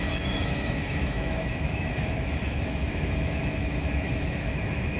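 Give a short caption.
Passenger train running along the line, heard from inside the carriage.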